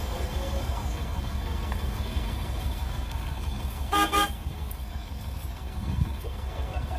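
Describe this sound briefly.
Engines of police armoured trucks and SUVs running as a convoy moves slowly past, a steady low rumble.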